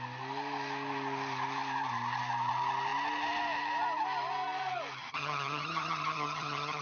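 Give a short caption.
Sport motorcycle engine held at high revs for long stretches during stunt riding.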